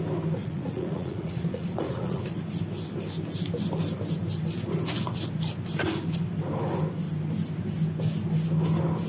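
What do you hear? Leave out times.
Dry paintbrush rubbing back and forth over paper in quick, repeated strokes, blending the edges of freshly painted gouache so the colour fades softly.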